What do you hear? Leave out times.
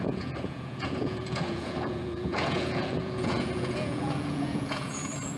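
CNG refuse truck's engine running as the truck creeps forward and stops, with air-brake hisses and several sharp knocks.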